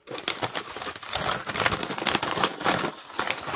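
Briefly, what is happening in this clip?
A Mini Fashion paper blind bag being torn open and crumpled by hand.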